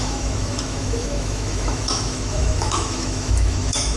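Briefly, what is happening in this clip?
A metal spoon clinking against a glass bowl while stirring cornflour-coated sweet corn kernels: about five sharp clicks, unevenly spaced.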